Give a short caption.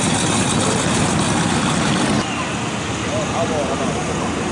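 American muscle cars pulling away and driving past one after another, their engines revving and rumbling.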